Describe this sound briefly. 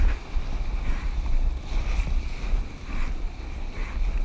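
Seawater splashing and sloshing around a mouth-mounted GoPro at water level, over a constant low rumble of water buffeting the camera housing. Several loud splashes of breaking whitewater come through.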